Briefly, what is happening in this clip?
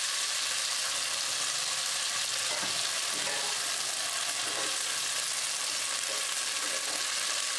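Boiled vermicelli sizzling steadily in ghee in a non-stick wok over medium heat as it is stirred with a silicone spatula.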